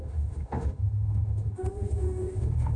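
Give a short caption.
Vehicle engine and road noise heard from inside the cabin while driving a rough dirt road: a deep, uneven rumble.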